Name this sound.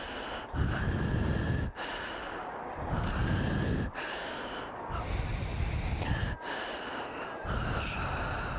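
breathing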